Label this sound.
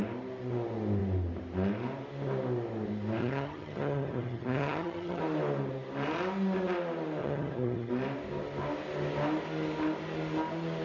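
car exhaust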